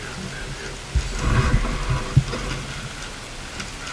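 A plastic bag being handled on a wooden table: rustling and a run of dull thumps, loudest in the middle, with one sharper knock about two and a half seconds in.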